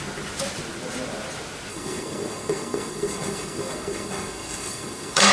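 Coloured pencil scratching faintly on paper as a word is written, then a sharp knock near the end as the pencil is set down on the table.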